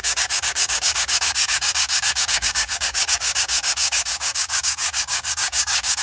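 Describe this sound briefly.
Sandpaper rubbed by hand back and forth along the rusty steel blade of an antique pocket knife, in quick, even strokes.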